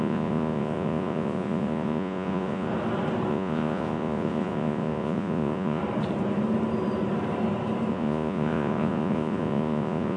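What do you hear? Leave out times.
A steady mechanical hum with several held tones that never changes, like distant machinery running, with a few faint clicks over it.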